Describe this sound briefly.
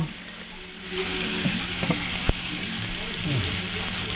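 Raw shrimp frying in butter and chili sesame oil in a nonstick pan.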